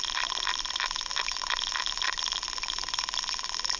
Suvernai, Lithuania, underwater
Underwater activity. Over water kids are heard as well:)